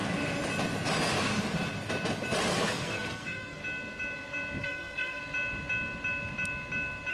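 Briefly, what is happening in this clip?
Double-stack intermodal well cars rolling past over a grade crossing: a steady rumble with the clatter of wheels over rail joints.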